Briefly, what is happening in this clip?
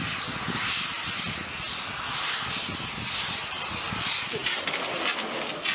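Large gas-fed fire burning: a loud, steady rushing noise with irregular low crackles through it.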